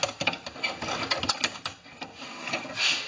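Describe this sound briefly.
A steel thatcher spring being worked onto a lawn thatcher blade with pliers: irregular metal scraping, rubbing and clicks as the spring and pliers move against the blade.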